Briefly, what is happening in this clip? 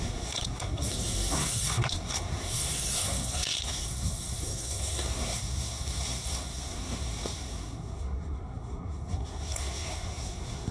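A few scattered, sharp clicks and light knocks of hand tools and parts being handled, over a steady low background hiss.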